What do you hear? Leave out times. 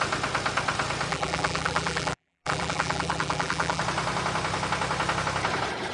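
Tractor-style engine chugging steadily at idle.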